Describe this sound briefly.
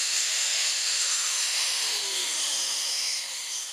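Angle grinder running at speed and cutting into plywood, the whine broken by about a dozen louder bursts as the disc bites into the wood.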